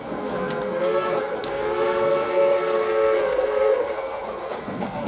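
Union Pacific 838's three-chime steam whistle, sounded in one long blast: a chord of a few steady tones that starts about half a second in and cuts off after about three and a half seconds.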